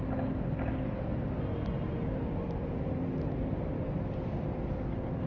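Steady distant city traffic hum, an even wash of engine and road noise with a faint steady engine tone in it.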